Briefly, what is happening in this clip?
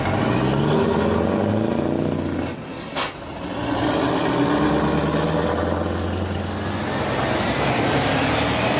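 Scania V8 diesel truck engine idling steadily.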